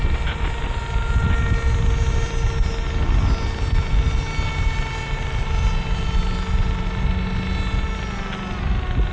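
Electric motor and propeller of an S800 Sky Shadow FPV flying wing whining in flight, with the pitch dropping near the end, over wind buffeting on the microphone.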